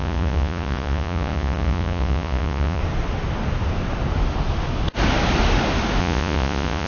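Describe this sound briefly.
Steady rushing noise of a waterfall.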